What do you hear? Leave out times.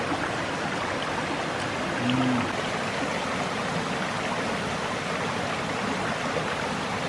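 Mountain stream rushing steadily over rocks below a waterfall.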